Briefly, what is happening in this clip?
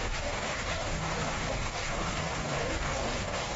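Shallow rocky stream running over and between stones: a steady trickle.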